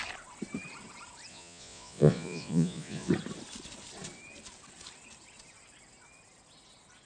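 A big cat snarling: three short, rough growls in quick succession about two seconds in.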